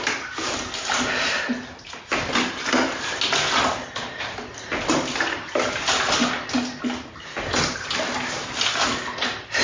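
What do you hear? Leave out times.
Water sloshing in a large plastic container held as a hand weight during side lunges, in repeated irregular swishes.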